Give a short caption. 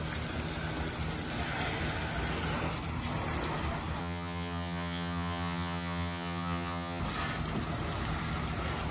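Steady rush of a self-serve car wash pressure wand spraying water over a van, with a low steady hum underneath.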